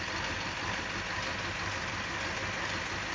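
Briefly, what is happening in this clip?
Heavy engine of the crane hoisting the car, running steadily at idle.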